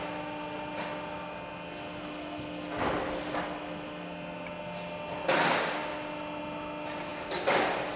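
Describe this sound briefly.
Barwell ECO Plus rubber preforming machine running with a steady hum, broken by short sharp noises at uneven intervals.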